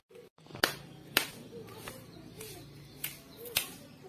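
A split coconut being worked apart by hand: a few sharp cracks and clicks as the white flesh is pried out of the shell.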